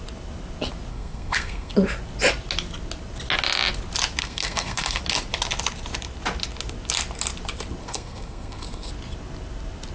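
Small plastic toy capsules clicking and snapping as they are twisted open by hand, with scattered light taps of tiny plastic charms set down on the tabletop and a short burst of handling noise about three seconds in.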